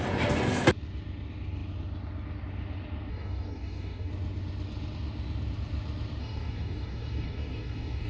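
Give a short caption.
Diesel freight locomotive horn sounding the grade-crossing signal, two long blasts, a short one and a final long one, over the steady low rumble of the locomotives.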